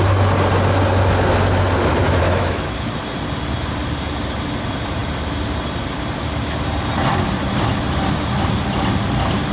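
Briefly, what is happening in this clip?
Heavy diesel truck engines pulling away, the engine note climbing in steps as one tractor accelerates past.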